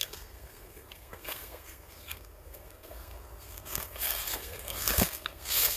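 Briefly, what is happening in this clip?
A tarp's fabric rustling and crinkling, with crunching of snow and dry pine needles, as the tarp's bottom corner is fastened at the foot of a tree.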